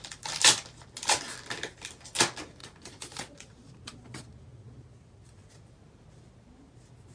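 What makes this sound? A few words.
foil wrapper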